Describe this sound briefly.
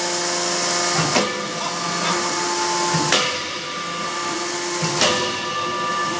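Anyang 50 kJ CNC closed-die forging hammer running with a steady hum and striking red-hot steel bar stock in its die, forging steel grinding balls.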